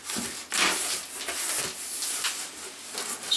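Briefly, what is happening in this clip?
Cardboard shipping box being handled and opened: irregular scrapes, rustles and knocks of cardboard flaps.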